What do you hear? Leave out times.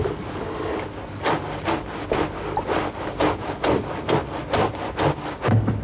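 Wet clothes being scrubbed by hand in a wooden washtub.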